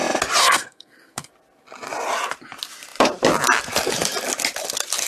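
Plastic shrink-wrap being torn and crinkled off a sealed box of hockey cards, with scattered sharp crackles and clicks in the second half.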